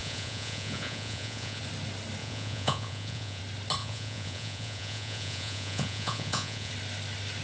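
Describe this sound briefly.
Chicken frying in a pan with a steady sizzle over a steady low hum, with a scattering of small clicks and taps from garlic cloves being handled and peeled at the counter.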